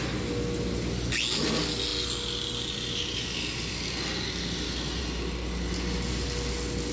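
Fabrication-shop machinery: a steady electrical hum from the welding machines over the crackle of a MIG welding arc. About one and a half seconds in there is a short loud burst, then a high whine that falls slowly in pitch over a couple of seconds as a power tool winds down.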